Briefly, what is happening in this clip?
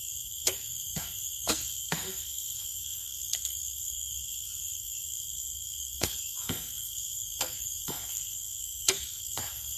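Traditional horsebows shooting.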